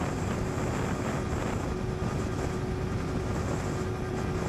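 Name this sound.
motorcycle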